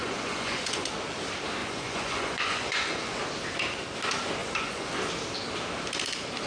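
Torque wrench and socket tightening the cylinder head bolts of a Daewoo Nexia 1.5 engine to 30 N·m: a string of short, sharp metallic clicks and clinks, some in quick pairs and a tight cluster near the end, as each bolt is brought to torque.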